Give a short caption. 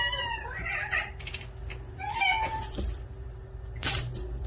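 Several house cats chattering and chirping at a feather wand toy.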